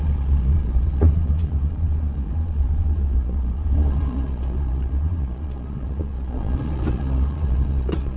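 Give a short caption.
Steady low rumble of a car's engine and tyres heard from inside the cabin while driving slowly in city traffic.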